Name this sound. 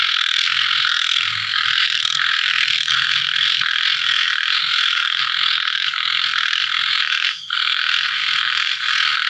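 frog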